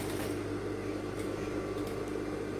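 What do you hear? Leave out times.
Table-mounted industrial sewing machine stitching a fabric casing down along one edge of rectangle boning.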